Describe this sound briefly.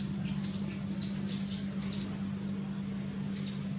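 Olive-backed sunbird singing.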